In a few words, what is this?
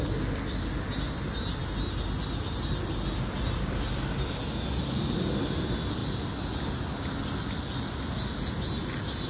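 insects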